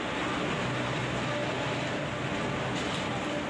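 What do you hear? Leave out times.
ICF passenger coaches of an arriving express train rolling past: a steady rumble of wheels on rail.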